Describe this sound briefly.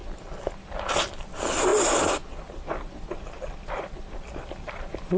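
Close-miked eating of instant yakisoba noodles.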